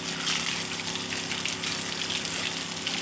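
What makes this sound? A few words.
hose spray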